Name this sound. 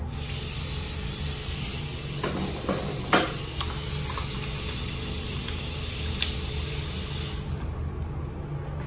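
hand dryer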